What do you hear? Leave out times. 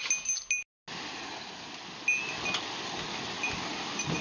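A small hiker's bell jingles in time with walking footsteps. After a cut, a stream rushes steadily while the bell keeps ringing and footsteps thud on steel planking.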